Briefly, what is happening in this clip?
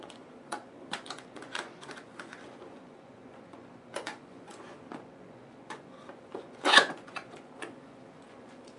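Small knife cutting and scraping at the seal stickers on a cardboard box, with scattered faint clicks and taps of fingers and blade on the box.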